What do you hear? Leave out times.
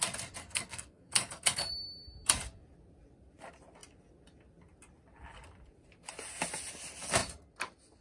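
A 1966 Olympia Socialite manual portable typewriter being typed on.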